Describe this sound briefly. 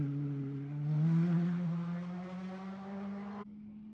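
Rally cars driven flat out on a stage, engines revving hard and pitch climbing and dropping with each gear change, heard over several passes in turn.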